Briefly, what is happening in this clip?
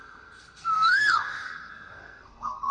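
Loud whistling: two rising-and-falling swoops, a held note that fades.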